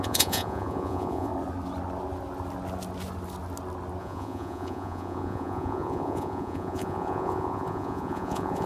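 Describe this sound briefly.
A steady low drone of a distant engine.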